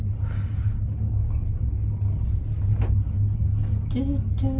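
Steady low rumble inside a moving gondola cabin travelling along its cable, with a single faint click about three seconds in.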